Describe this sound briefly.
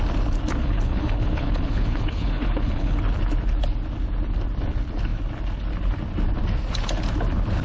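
Mountain bike rolling along a gravel trail: a steady rumble of tyres over loose stones, with many small clicks and rattles throughout.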